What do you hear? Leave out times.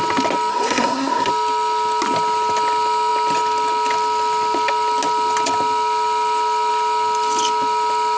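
Scattered knocks, clicks and scrapes of hand tile-setting: a small trowel spreading and scraping thinset mortar over Schluter Ditra membrane, and tools and tiles being handled. A steady hum runs underneath.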